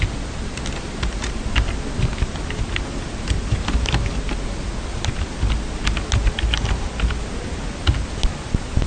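Typing on a computer keyboard: irregular key clicks as a short line of text is typed.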